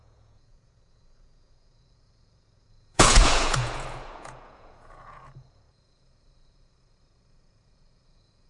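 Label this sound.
rifle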